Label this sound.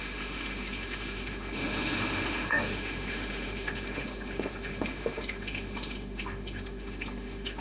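food preparation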